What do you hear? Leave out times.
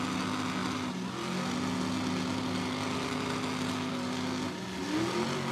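Mega mud truck engines at high revs with tires spinning on wet concrete.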